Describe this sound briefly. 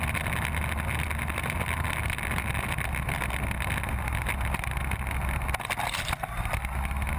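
FunCub RC plane's motor and propeller running steadily as the model taxis on rough asphalt, heard from a camera on the airframe, with a low rumble underneath.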